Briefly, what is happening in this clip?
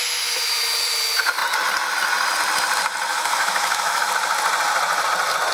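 Makita 40V max XGT GPH01 brushless hammer drill-driver boring a large self-feed bit into 2x lumber. The motor spins with a high whine.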